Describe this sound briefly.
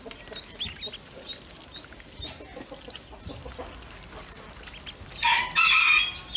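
Pekin ducklings peeping softly in short, high, rising chirps.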